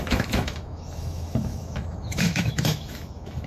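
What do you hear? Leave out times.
Lumps of charcoal being handled for a charcoal smoker, knocking and clattering.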